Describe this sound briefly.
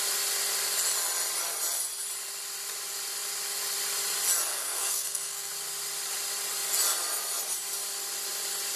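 Table saw running and cutting through wood board, cut after cut: a steady motor tone under the rasping hiss of the blade in the wood.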